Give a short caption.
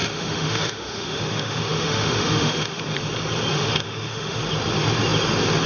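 Canister gas backpacking stove burning steadily under a lidded pot of water: a constant rushing hiss with small dips in loudness.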